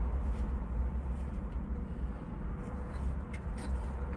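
A vehicle engine idling: a steady low rumble, with a few faint clicks over it.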